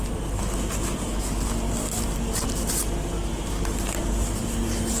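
Packaging being handled by gloved hands: soft rustling of an earbud pouch and paper insert cards, with scattered light clicks and taps.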